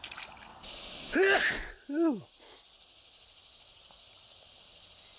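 A person's two short, loud vocal sounds about one and a half seconds in, each rising then falling in pitch, the first starting with a hiss.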